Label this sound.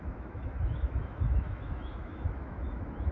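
bird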